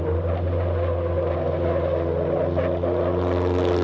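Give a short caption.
Toyota AE86 Corolla drift car's engine revving up and down hard as the car slides, with tyres squealing.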